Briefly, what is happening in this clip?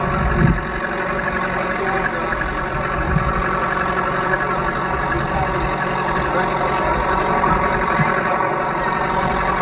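Fishing boat's engine running steadily.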